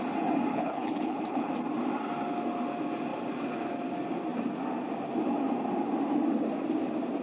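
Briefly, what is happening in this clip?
Luas light-rail tram running at speed along the track, heard from inside the front of the tram: a steady rumble of wheels on rail with a faint whine that comes and goes.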